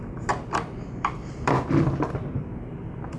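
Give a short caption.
Scattered small clicks and ticks of screws being set into a plastic air filter base and driven with a hand screwdriver.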